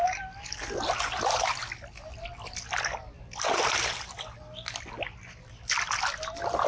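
Hands splashing in shallow muddy water as they grab at a thrashing fish, in four short bursts a second or two apart.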